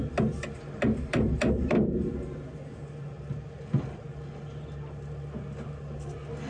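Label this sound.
hammer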